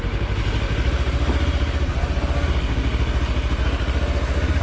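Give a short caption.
Kawasaki Versys-X 300's parallel-twin engine running at low speed as the bike rides over a rocky dirt trail.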